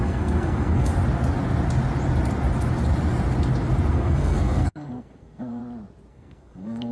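A steady, loud rushing noise that cuts off abruptly about four and a half seconds in, then a string of short growling whines, each rising and falling in pitch, as a spotted young animal play-fights with a dog.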